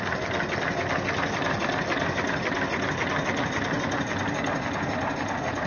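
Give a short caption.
Small single-cylinder steam engine with flyball governor running steadily under steam: a fast, even mechanical clatter.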